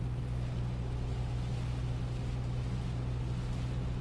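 Vehicle cabin noise while driving in rain: a steady low engine hum under an even hiss of tyres on the wet road.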